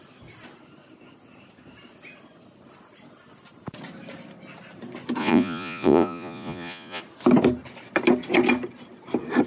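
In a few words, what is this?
wooden boards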